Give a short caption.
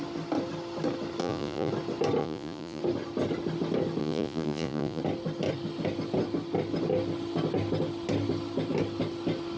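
Slow-moving locomotives being shunted.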